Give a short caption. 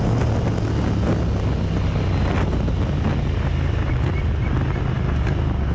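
Motorcycle engine running under way with wind rushing over the microphone.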